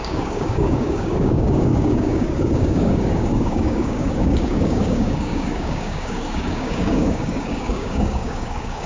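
Thunder rumbling over steady rain, swelling about a second in, fading away, then rising briefly again near the end.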